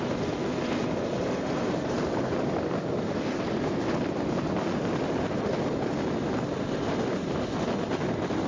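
Steady wind noise buffeting the camera microphone on a small motorcycle riding along an open road, with the bike's running and tyre noise blended into it.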